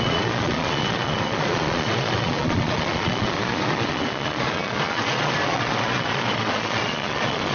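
Steady workshop noise of CNC machining centers running: a continuous hum and hiss with a faint high-pitched tone sounding on and off. A few brief bursts of sharper hiss come in the second half.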